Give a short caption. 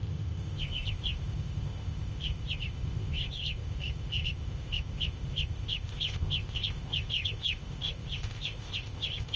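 A brood of ducklings peeping continuously.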